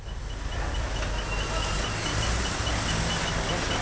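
Vehicle engine running with road traffic noise around it, heard from inside a vehicle on a busy street. A short high-pitched pip repeats about four times a second throughout.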